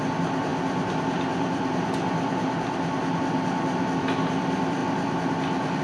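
Steady hum of a commercial kitchen's ventilation fan, with a faint steady high tone through it and a few faint light clicks.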